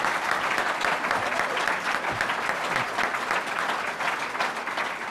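A seated audience applauding: dense clapping with sharp individual claps standing out. It begins to fade near the end.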